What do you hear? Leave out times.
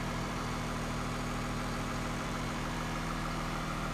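A 2000 Blue Bird bus's rear-mounted diesel engine idling steadily, heard up close at its open engine compartment.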